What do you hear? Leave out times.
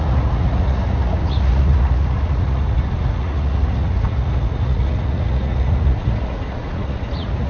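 Motorcycle running on the road, its low engine hum under steady wind and road noise.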